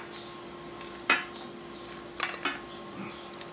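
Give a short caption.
Hammer tapping a steel punch to drive a Woodruff key into the crankshaft keyway of an Allis-Chalmers C engine: a few scattered metal taps.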